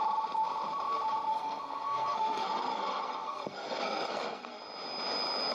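Sony ICF-2001D shortwave receiver in AM giving hiss and static on a weak shortwave signal, with faint broken tones underneath. About three and a half seconds in it is retuned from 5995 to 9840 kHz, where the hiss is denser and a steady high whistle sounds.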